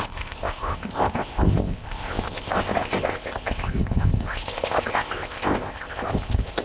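Kayak paddling: a paddle dipping and splashing, and water slapping against the hull of a small 10-foot Pelican kayak, in uneven strokes with a few dull knocks.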